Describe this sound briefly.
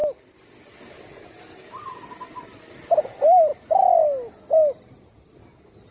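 Spotted dove cooing: three phrases of about four notes each.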